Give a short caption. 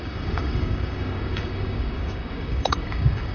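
Outdoor street ambience.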